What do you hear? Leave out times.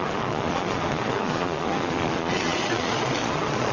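Liebherr R944C demolition excavator working: its diesel engine runs under load as the bucket breaks and drags concrete from a building wall. Continuous crunching and scraping of concrete and metal, with frequent knocks of rubble falling.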